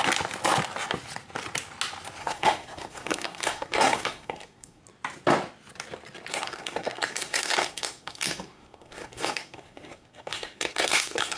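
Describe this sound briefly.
Clear plastic blister packaging of a toy multipack crinkling and crackling as it is handled and pulled apart by hand. The sound comes in irregular crackles.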